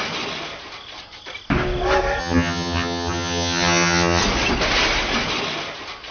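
Train running, a loud rushing rumble that cuts in sharply about one and a half seconds in, with a short horn-like tone soon after, then fades away toward the end.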